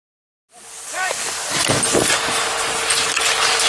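Dead silence for under a second, then a steady outdoor hiss with a faint steady hum, broken by several sharp clicks.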